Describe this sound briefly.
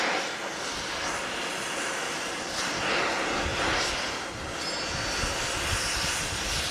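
Oxy-fuel cutting torch flame hissing steadily as it cuts through a steel bolt holding a stalk chopper blade.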